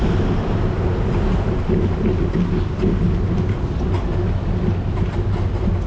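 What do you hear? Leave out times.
Bicycle tyres rolling over paving stones and tiles, heard through a camera mounted on the bike as a steady rumble and rattle with occasional small clicks.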